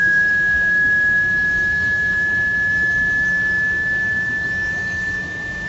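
A pure sine test tone from earphones, near 1650 Hz and gliding very slowly upward, is a frequency sweep used to measure the Helmholtz resonance of small glass bottles, here passing the resonance found around 1650 Hz. It grows quieter about five seconds in.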